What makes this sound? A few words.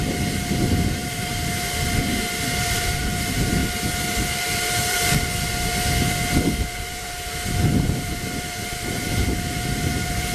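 steam locomotive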